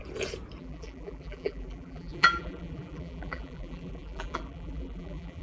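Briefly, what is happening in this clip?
A person eating: quiet chewing with a few sharp clicks scattered through it.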